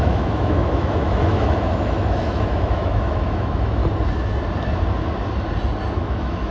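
Freight train rolling past, a steady low rumble of wheels on rail that slowly gets quieter.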